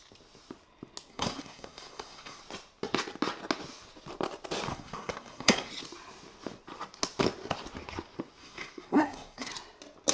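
Wrapping being pulled off a packed item by hand: irregular crinkling and rustling with sharp little crackles and snaps.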